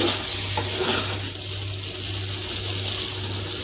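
Daal with chicken and green chillies sizzling gently in a metal pan on low heat, a steady faint hiss with a few light ticks in the first second.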